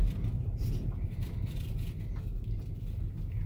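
Low steady rumble of a BMW's engine and tyres heard from inside the cabin while it drives slowly, with a brief low thump just after the start.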